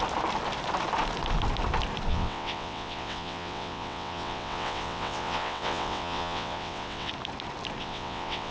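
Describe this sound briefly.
Heavy rain falling and striking water, a steady dense hiss with fine crackle.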